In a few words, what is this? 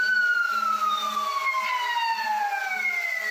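siren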